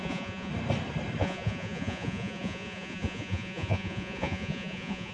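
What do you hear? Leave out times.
Passenger train coaches rolling past close by: a steady rumble of steel wheels on rail, with frequent sharp clicks as the wheelsets cross rail joints.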